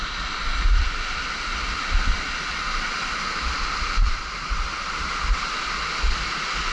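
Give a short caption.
Steady rushing of an alpine mountain stream and waterfall, heard through a helmet-mounted action camera, with irregular low thumps of wind and movement on the microphone.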